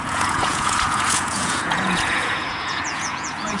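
Outdoor riverbank ambience: a steady rushing noise with a few sharp clicks in the first second and a half, and a small bird's quick chirps about three seconds in.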